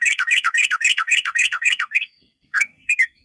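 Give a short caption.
Yellow-vented bulbul (trucukan) singing.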